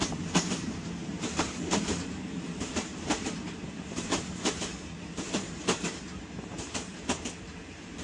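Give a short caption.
Moving passenger train heard from inside the carriage: a steady rumble with repeated sharp clacks of the wheels over the rail joints.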